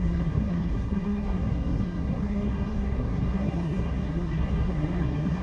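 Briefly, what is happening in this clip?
Freight train pulled by a Traxx electric locomotive with an SM42 diesel shunter coupled behind it, moving off slowly. A steady low diesel rumble.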